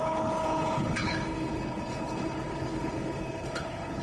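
Steady hum of a CNC hydraulic press brake, with a higher whine that fades about a second in, and a few light metallic clicks.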